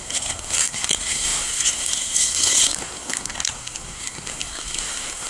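Close handling noise of a plastic fishing-line spool and an ice rod: light rustling and scraping, with two sharp clicks, about a second in and about three and a half seconds in.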